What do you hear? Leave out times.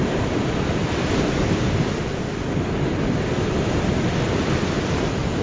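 Ocean surf.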